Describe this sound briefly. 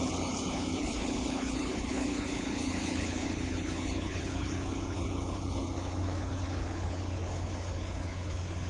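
A vehicle engine running steadily under a loud hiss of motion noise.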